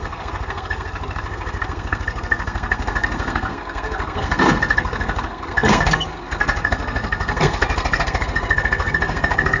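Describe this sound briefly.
Swaraj 735 FE tractor's three-cylinder diesel engine running with a steady, regular chug.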